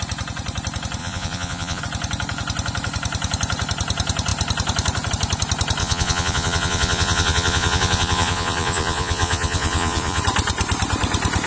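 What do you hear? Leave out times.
Kubota RD single-cylinder diesel engine of a two-wheel hand tractor with iron cage wheels, running steadily under load while ploughing dry soil.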